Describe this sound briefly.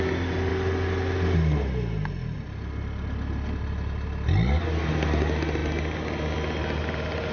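Diesel engine of a rice combine harvester running under load, its pitch falling and rising several times as the engine speed changes.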